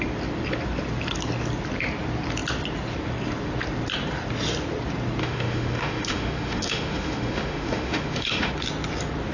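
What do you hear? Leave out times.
A person eating with chopsticks from a plastic tub: quiet chewing and biting, with short faint clicks and smacks at irregular intervals, a dozen or so in all.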